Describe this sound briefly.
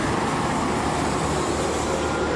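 Diesel buses running in road traffic.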